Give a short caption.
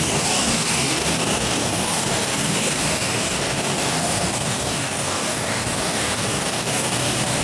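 A pack of go-karts racing around a track, engines and tyres running together.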